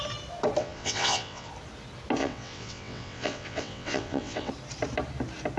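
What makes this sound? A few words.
animal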